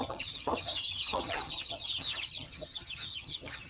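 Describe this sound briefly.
A brood of chicks peeping nonstop in short, high, downward-sliding cheeps, with an adult hen clucking now and then over them.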